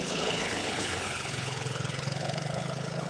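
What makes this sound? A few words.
scooter engine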